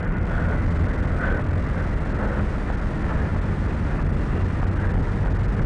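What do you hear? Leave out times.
Loud, steady low rumble of road traffic beside a roadside walkway, with wind buffeting the microphone.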